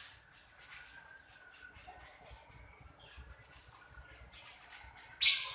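Water from a garden hose splashing over a small dog as it is rubbed down by hand, in irregular wet strokes, with a louder splash about five seconds in. A few faint high squeaks sound over the water.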